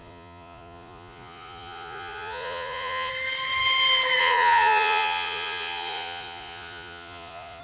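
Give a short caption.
Small RC delta jet's 2450kv brushless outrunner and 5.5x4.5 pusher propeller whining in flight.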